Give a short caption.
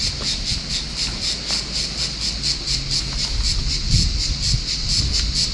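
Cicadas singing, a steady, rapidly pulsing high buzz, with wind rumbling on the microphone.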